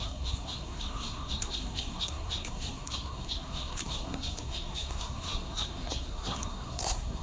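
Close-up chewing and mouth sounds of eating, irregular small clicks, with one louder crunchy bite about seven seconds in. Birds chirp in the background.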